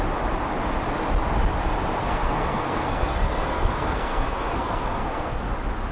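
Steady low road rumble and wind noise of a car moving along a street, with no engine note heard.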